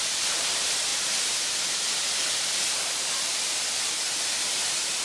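Powerscourt Waterfall pouring down a steep rock face: a steady, unbroken rush of falling water, more hiss than low roar.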